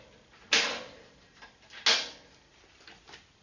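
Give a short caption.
Metal parts and hand tools clinking and knocking during hand work on a Ford 8N tractor's split transmission.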